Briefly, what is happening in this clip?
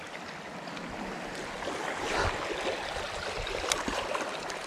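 Small sea waves washing in over a rocky, pebbly shoreline.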